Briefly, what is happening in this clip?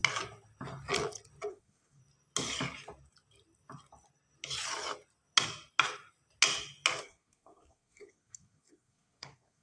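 A white spatula stirring thick dhal curry in a metal pan, scraping the pan in a run of about ten short strokes.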